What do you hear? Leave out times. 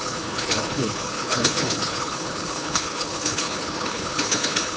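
Steady electrical hum of workshop machinery, with scattered small metallic clicks and taps as metal shower-hose fittings are handled.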